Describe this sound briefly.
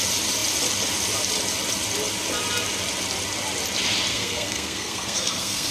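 Chopped onion and tomato sizzling in hot oil in a pan as a spoon stirs them.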